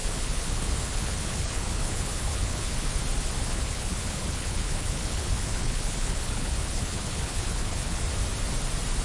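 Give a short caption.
Steady white noise: an even, unbroken hiss with no change in level or character.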